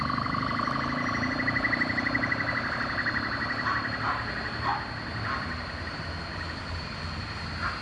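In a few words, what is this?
jet engine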